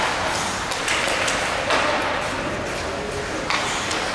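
Ice hockey play in an echoing rink: several sharp clacks and knocks of sticks, puck and boards over a steady din of the arena.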